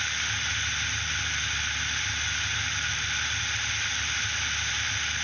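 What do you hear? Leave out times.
Piper Warrior's four-cylinder Lycoming engine and propeller running at steady power in flight, a low drone under a heavy, even rush of airflow over the externally mounted microphone.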